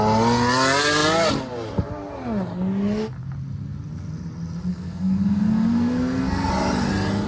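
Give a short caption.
Lamborghini Aventador V12s on aftermarket exhausts accelerating away one after another.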